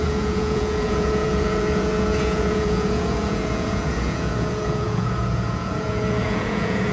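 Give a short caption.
Kaeser ASD 50 T SFC inverter-driven rotary screw air compressor running: a steady low hum with a thin steady whine over it.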